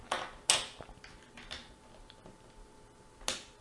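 A few soft clicks and brief rustles of a USB Type-C stick being handled and pushed into a Chromebook's port, most of them in the first second and one more near the end.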